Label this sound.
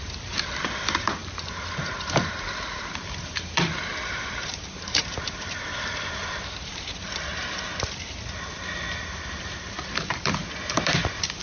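clicks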